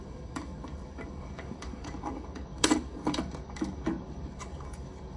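Scattered small metal clicks and taps as a bolt is threaded by hand up through a slot in a steel L bracket into the underside of a stainless controller housing. They come at irregular times, and the sharpest click is about two and a half seconds in.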